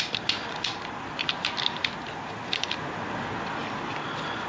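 Plastic pieces of a Vulcano twisty puzzle clicking and snapping irregularly as they are forced against each other, about a dozen sharp clicks over the first three seconds. The puzzle is jammed and won't turn.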